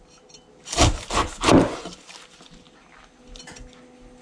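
A large cleaver-style kitchen knife sawing down through a whole pineapple's tough rind and fibrous flesh. Several crunching strokes come about a second in.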